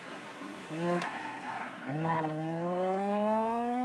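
BMW E30 325i rally car's 2.5-litre straight-six engine, with a short blip of revs about a second in, then accelerating hard with its pitch rising steadily through the last two seconds.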